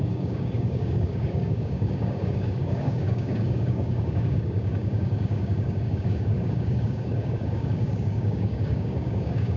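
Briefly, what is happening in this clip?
Double-decker AC express train running at speed: a steady rumble of wheels on the track.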